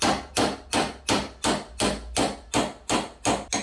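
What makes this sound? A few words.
hammer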